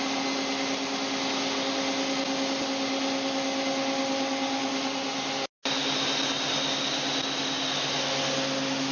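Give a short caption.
Stone continuous calibrating machine running, its high-speed diamond milling discs grinding the face of stone slabs fed on the conveyor.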